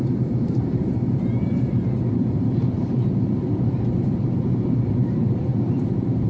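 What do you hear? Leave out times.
Steady cabin noise inside a jet airliner in flight: an even, low hum of the engines and rushing air.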